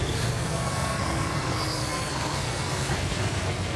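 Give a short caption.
Diesel locomotives hauling a freight train of ethanol tank cars.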